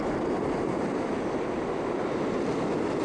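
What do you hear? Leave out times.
Ocean surf: a continuous wash of waves breaking on a beach, with a gentle swell in loudness and no separate crashes.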